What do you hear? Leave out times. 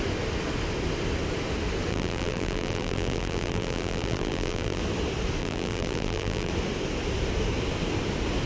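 Waterfall rushing steadily, a continuous even noise of falling and splashing water.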